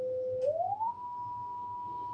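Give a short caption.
Test tone played back from a test tape on an AKAI GX-625 reel-to-reel deck during tape-speed calibration.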